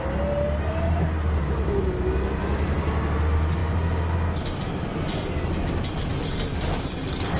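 Scania L113CRL bus's rear-mounted 11-litre six-cylinder diesel pulling through town, heard from inside the saloon: a whine that climbs and then drops back about a second in, over a deep drone. From about five seconds in, the body's panels and fittings rattle.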